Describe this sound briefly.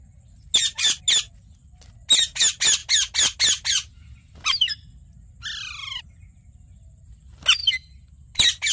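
Indian ringneck parakeets calling: loud, harsh, high-pitched screeches in rapid series of several calls each.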